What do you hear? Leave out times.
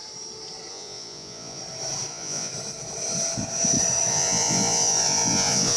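Align T-Rex 450 electric RC helicopter, its motor and rotor giving a steady high whine in flight.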